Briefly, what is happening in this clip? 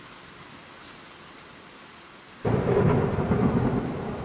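Steady rain with a thunderstorm.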